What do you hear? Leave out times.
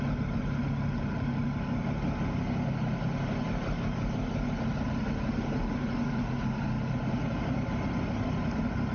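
Triumph Street Triple RS inline three-cylinder engine idling and running at low speed with a steady, even sound and no hard revving.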